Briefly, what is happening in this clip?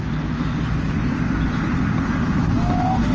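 Wind noise on the microphone: a steady low rumble.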